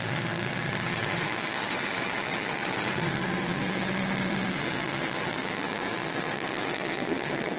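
Engine of an old vehicle running, heard from inside the cab while driving. The engine note drops about one and a half seconds in, picks up again around the middle, then eases off.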